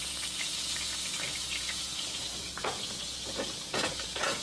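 Chopped onion and butter sizzling in a frying pan as they sauté, a steady hiss. A few sharp clicks come in the last two seconds.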